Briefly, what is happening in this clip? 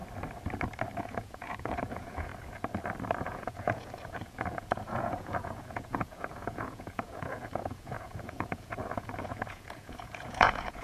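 Muffled underwater ambience picked up by a submerged camera.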